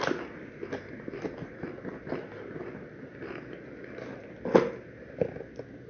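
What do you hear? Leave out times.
Close-up crunching and chewing of crunchy corn puff snacks, in clusters of bites.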